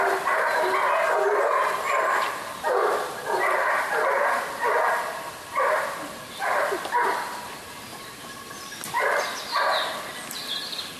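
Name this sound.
dog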